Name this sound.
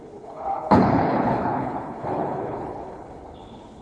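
volleyball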